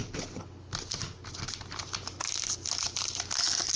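A few light clicks of cards being handled, then from a little past halfway the foil wrapper of a 2012 Gridiron football card pack crinkling as it is picked up and handled, growing louder near the end.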